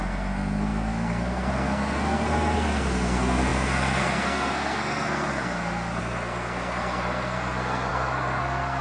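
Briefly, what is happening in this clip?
Double-decker bus diesel engines.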